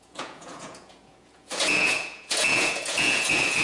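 Plastic squeaky toy hammer pounded on a table, each blow giving a short high squeak. About four quick blows come in the last two seconds, after a light knock about half a second in.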